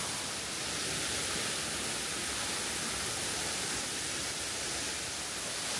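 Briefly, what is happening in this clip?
Nabegataki waterfall: a steady, loud rush of falling water.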